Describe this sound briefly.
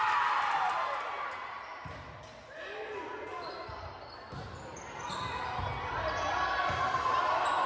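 Volleyball being bounced and hit in a large gym during a rally: repeated dull thumps of the ball on the floor and off players' arms.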